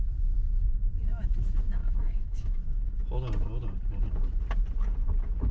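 Steady low rumble of an electric SUV's tyres rolling over rutted, muddy dirt, heard from inside the cabin, with a few sharp ticks.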